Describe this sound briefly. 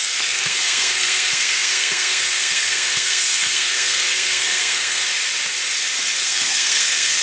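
Steam hissing steadily from a JS-class 2-8-2 steam locomotive, a loud even hiss that holds for the whole stretch.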